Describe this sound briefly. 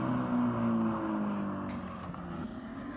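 Volkswagen Passat NMS 1.8 TSI turbo four-cylinder with a custom exhaust driving past.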